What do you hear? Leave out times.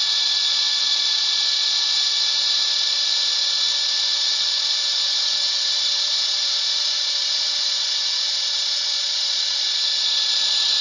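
Compact router used as a CNC spindle, running with a steady high whine while its bit cuts a groove in a thin wooden board.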